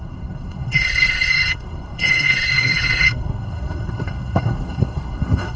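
An electric bell rings twice, a short ring and then a longer one, each a loud buzzing trill. Faint knocks follow near the end.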